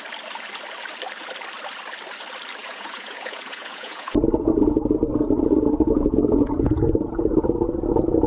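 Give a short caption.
Mountain creek running over rocks.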